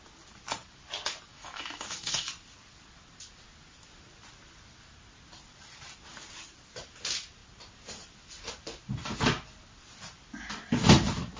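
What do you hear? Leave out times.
Paper towel being crumpled and rustled in the hand, with scattered light clicks and knocks from objects on the table.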